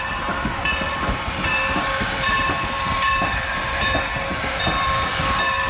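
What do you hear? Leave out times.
Norfolk & Western No. 475, a 4-8-0 steam locomotive, passing slowly close by with a steady rumble, clanking running gear and hiss. Its bell rings at an even beat throughout.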